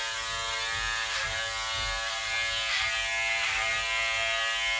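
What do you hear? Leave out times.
Electric hair clipper buzzing steadily as it cuts a boy's hair, with scattered low bumps from handling.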